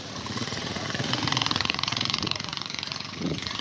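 A small motor vehicle's engine running steadily while on the move, with road noise, heard from on board.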